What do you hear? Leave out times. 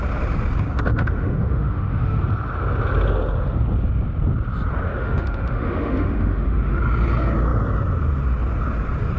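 Motorcycle running in traffic.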